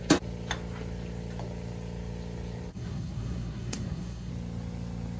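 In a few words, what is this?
gas grill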